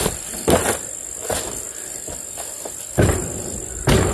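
Rubber boots stepping on a wooden plank ramp, a few soft footfalls, then two sharp knocks on the wooden trailer floor about three and four seconds in.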